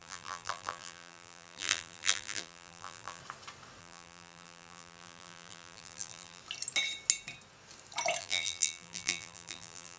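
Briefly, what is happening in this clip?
Paintbrush clicking and tapping against a plastic watercolor palette while mixing paint: scattered sharp clicks in small groups.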